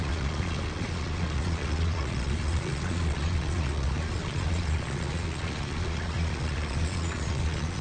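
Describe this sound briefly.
A swimming pool's statue spout pouring water into the pool, a steady splashing and trickling with a low rumble underneath.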